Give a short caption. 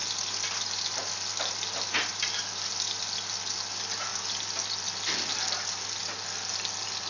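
Lamb mince patties sizzling in shallow vegetable oil in a frying pan: a steady hiss with many small crackles and a couple of sharper pops, over a steady low hum.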